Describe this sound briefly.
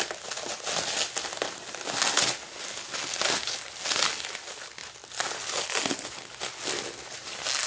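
Packing wrap crinkling and rustling as hands unwrap a packed item, with sharper crackles now and then.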